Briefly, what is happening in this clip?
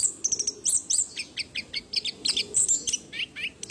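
Chestnut-capped thrush (anis kembang, Zoothera interpres) singing.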